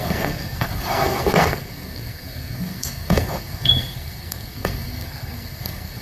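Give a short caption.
Irregular light taps, clicks and short rustles of thin plastic sheets and a glass screen panel being picked up, moved and set down on a wooden surface, along with handling noise.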